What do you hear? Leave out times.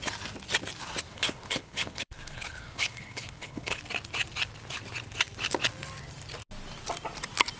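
A knife scraping charred skin off a singed leg in quick rasping strokes.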